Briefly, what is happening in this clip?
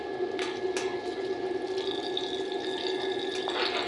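Chapli kebabs deep-frying in hot ghee in an iron karahi: a steady sizzle of bubbling fat with a couple of sharp pops.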